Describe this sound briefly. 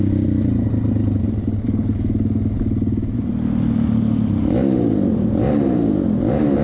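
WPB 190 Beast pit bike's 190cc single-cylinder engine running under way, heard from on the bike, its note climbing and dropping again and again as the throttle is opened and closed.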